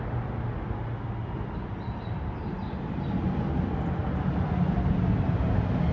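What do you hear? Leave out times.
Hokuso Railway 7500 series electric train approaching and pulling into the platform.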